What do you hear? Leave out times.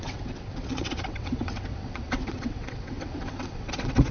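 Kittens scrabbling and play-fighting on plastic garden furniture: claws clicking and scratching on the plastic.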